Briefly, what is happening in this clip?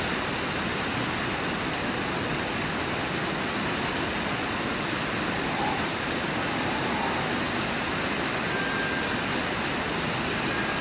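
Brooks Falls: the river's water rushing over the falls in a steady, unbroken roar.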